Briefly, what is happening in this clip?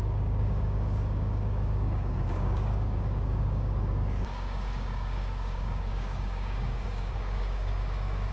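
Tractor engine idling steadily, a deep hum with a steady drone above it.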